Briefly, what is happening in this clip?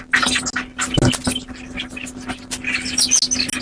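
Birds chirping in short, scattered calls over a steady low electrical hum.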